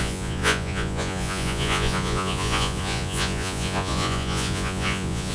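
Large shaggy dog panting, a string of quick, irregular breaths.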